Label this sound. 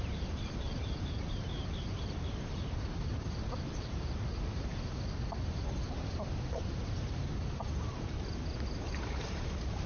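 water splashing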